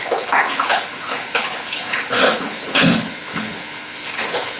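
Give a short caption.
A dog rummaging in an open oven and on its door: scattered faint clicks, scrapes and rustles at irregular intervals.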